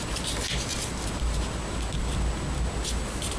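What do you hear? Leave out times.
A sheet of printed origami paper being folded and creased by hand: irregular crisp rustles and crinkles, with soft low thuds.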